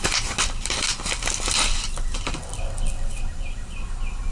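Plastic packaging of a fishing jig crinkling and clicking as it is handled and opened, thinning out about halfway through.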